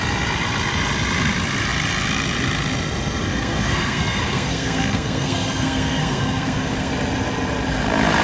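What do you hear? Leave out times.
SAB Goblin Kraken 580 electric RC helicopter flying overhead: a continuous rotor and motor whine whose pitch bends up and down as it manoeuvres. There are several louder swells.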